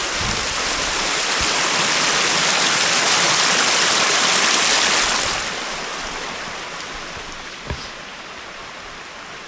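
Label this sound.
stream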